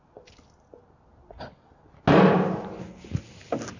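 A single hard knock on an empty steel oil drum a little over two seconds in, the drum ringing out and fading over about a second; a smaller knock follows near the end.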